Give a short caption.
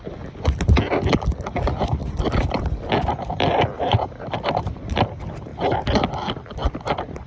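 Horse walking on a gravel trail, hooves crunching and clopping irregularly, mixed with rubbing and knocks of a phone being handled against the rider and saddle.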